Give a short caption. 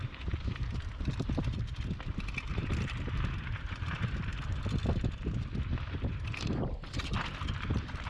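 Mountain bike riding fast down a gravel and dirt downhill trail: tyres crunching over gravel and stones, the bike rattling with many small knocks, and wind buffeting the microphone.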